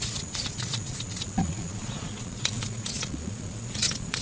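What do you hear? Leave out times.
Scattered sharp clicks and knocks.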